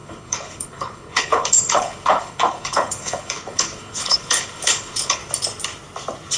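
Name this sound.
footsteps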